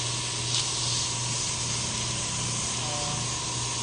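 Steady low mechanical hum of a running motor or engine, unchanging in pitch and level, with a faint higher whine above it.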